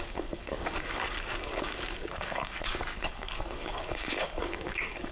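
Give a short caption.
Close-miked eating sounds: wet chewing, mouth smacks and crisp crunching as mouthfuls of rice, fried chicken offal and raw red onion are eaten by hand.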